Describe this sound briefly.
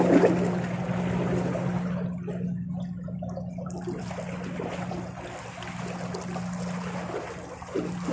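Small sea waves washing and trickling among shoreline rocks, rising and falling in surges, with a steady low hum underneath.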